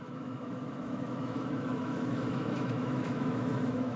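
Pellet grill's fan running with a steady whirring hum. A short knock sounds near the end.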